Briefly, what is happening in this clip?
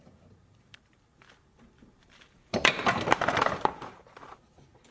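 Hand tools and metal parts clinking and clanking in short, irregular knocks and rattles.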